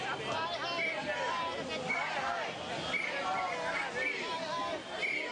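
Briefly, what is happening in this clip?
Crowd of people walking together, many voices chattering at once in a steady overlapping babble.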